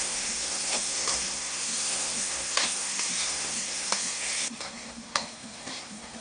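Capsicum, corn, paneer and onion sizzling in oil in a kadhai while a steel spatula stirs them, with light clicks and scrapes of the spatula on the pan. The sizzle drops suddenly about four seconds in.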